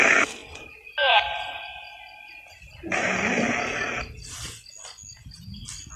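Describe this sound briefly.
Ghost-box (spirit box) app playing through a speaker.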